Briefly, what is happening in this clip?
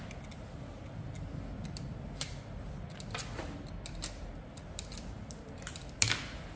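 Scattered sharp clicks and snips of hand tools, pliers and wire strippers, as electrical cable is cut and its insulation stripped, with small parts being handled between them.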